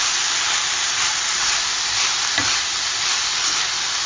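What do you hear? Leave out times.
Tuna and chopped vegetables sizzling in a stainless steel frying pan while being stirred with a wooden spoon.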